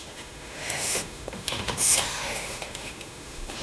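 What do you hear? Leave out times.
Small plastic clicks, taps and rattles of a rubber-band loom and its hook as rubber bands are pulled and looped off the pegs.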